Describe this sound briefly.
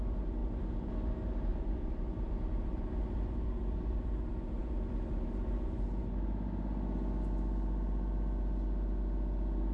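Kubota mini excavator's diesel engine running steadily while its hydraulic boom and thumb handle a felled pine log.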